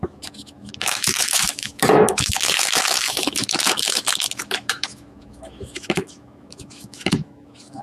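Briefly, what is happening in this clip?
Scissors cutting open the foil wrapper of an SP Game Used hockey card pack.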